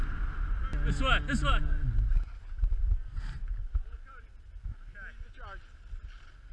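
Wind rushing over an action camera's microphone and skis running on packed snow, dropping away about two seconds in as the skier slows and stops. A brief voice calls out around a second in, with fainter voices later.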